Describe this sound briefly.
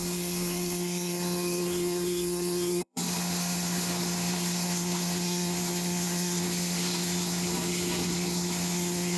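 Two-lane N-fold hand towel making machine running steadily: a loud, even hum with a constant mechanical rushing noise.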